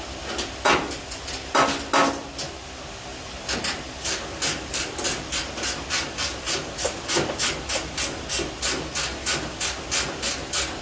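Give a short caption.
A few sharp metal clanks.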